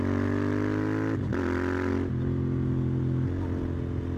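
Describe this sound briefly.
Royal Enfield Interceptor 650's parallel-twin exhaust under way. Its pitch climbs as the bike pulls through the gears and drops back at each shift, several times over, with stretches where it eases off and the pitch falls.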